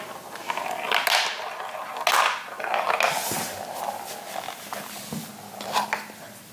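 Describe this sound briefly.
A steel marble rolling through a plastic marble run: a light rattling roll along the tracks and spiral funnels, broken by a dozen or so sharp clacks as it drops and knocks from piece to piece.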